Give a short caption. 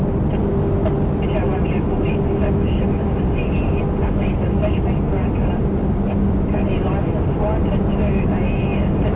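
MAN 4x4 truck's diesel engine running at a steady cruising speed, a constant low drone under heavy rushing wind and road noise at a microphone mounted above the cab.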